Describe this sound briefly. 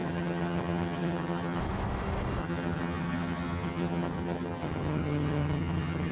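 Woltjer-built racing kart engine at full throttle through a lap.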